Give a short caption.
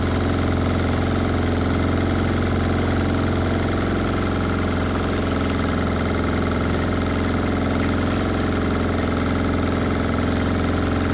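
Boat engine running at a steady speed: an even low hum whose pitch and loudness do not change.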